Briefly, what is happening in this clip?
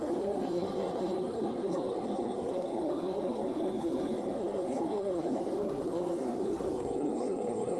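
RC hydraulic excavator running steadily, its hydraulic pump drive giving a continuous mechanical hum with a steady whine while the boom works.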